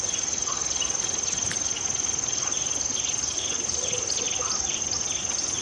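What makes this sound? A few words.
insect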